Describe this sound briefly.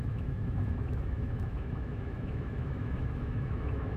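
Steady low rumble of a car driving on a wet highway, heard from inside the cabin.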